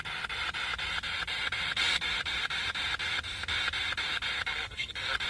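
Handheld spirit box (ghost box radio scanner) sweeping through radio frequencies: a steady hiss of static chopped by even clicks about five times a second as it jumps from station to station.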